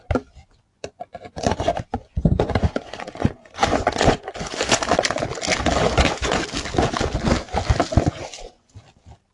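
Plastic wrapping being crinkled and torn, a dense run of crackles and snaps that stops about eight and a half seconds in.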